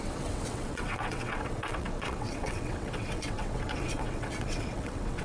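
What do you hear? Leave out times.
Screwdriver turning the mounting screws of a Cooler Master Hyper 212 Evo CPU cooler against its bracket.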